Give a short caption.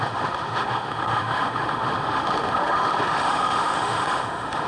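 A boat's engine and propeller drone heard underwater.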